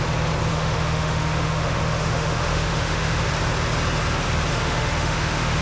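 Diesel tractor engine running steadily at an even speed. The deepest part of the rumble grows stronger a little before halfway through.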